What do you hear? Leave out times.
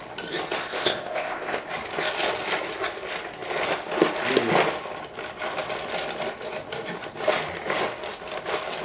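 A spoon scraping half-frozen ice cream off the inside walls of its container, a steady run of scrapes and clinks as the frozen layer stuck to the sides is loosened.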